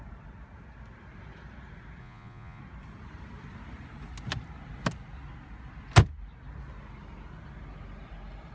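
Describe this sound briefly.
Low steady hum inside a 2015 Chevrolet Cruze's cabin, with a scattering of sharp clicks from its dashboard and mirror buttons being pressed.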